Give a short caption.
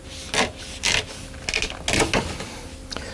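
Dishwasher tub-to-cabinet trim strip being pulled off the edge of the tub, heard as a handful of faint, irregular scrapes and soft clicks as it comes free down the side.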